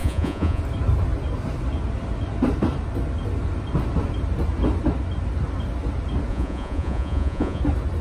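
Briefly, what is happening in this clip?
Electric commuter train running, heard from inside the driver's cab.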